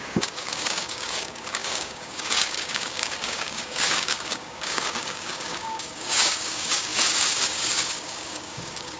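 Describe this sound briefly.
Whole battered chicken deep-frying in a cast-iron cauldron of hot oil, the oil sizzling and bubbling steadily.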